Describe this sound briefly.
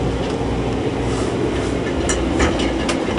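Steady low machinery rumble inside a mobile command truck.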